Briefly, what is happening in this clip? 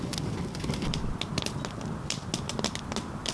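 Wood campfire crackling, with many sharp pops throwing sparks.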